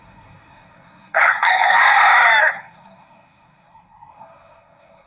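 Rooster crowing once, about a second in: a short opening note, a brief break, then a long call that drops in pitch as it ends, about a second and a half in all.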